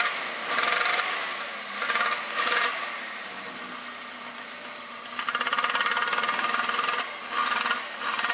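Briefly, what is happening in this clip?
Volvo 122's B18 four-cylinder engine with twin SU HIF6 carburettors running just after a cold start.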